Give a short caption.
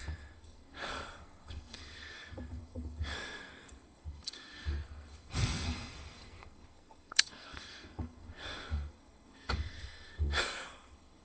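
Close-miked eating: a man chewing and slurping a mouthful of jjapaghetti noodles.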